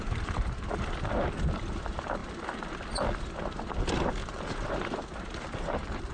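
Mountain bike ridden over rough, rocky ground: irregular rattles, clicks and knocks from the bike, the loudest about two and a half and three and a half seconds in, over a low rumble.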